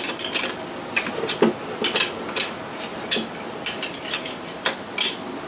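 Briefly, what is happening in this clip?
Irregular metallic clinks and clicks of hand tools and bolts being handled while refitting bolts on a cast-iron lathe drive unit.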